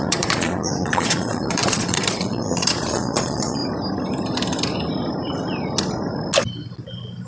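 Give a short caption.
Fishing reel being cranked.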